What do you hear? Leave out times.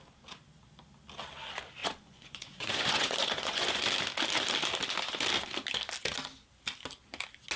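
Paper fast-food bags and sandwich wrappers crinkling and rustling as the food is taken out and unwrapped, in uneven bouts with short pauses.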